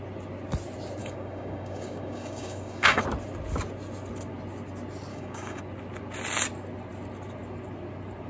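Sheets of drawing paper being handled and swapped by hand: a few short papery clicks and rustles, the loudest cluster about two and a half seconds in and another rustle near the end, over a faint steady low hum.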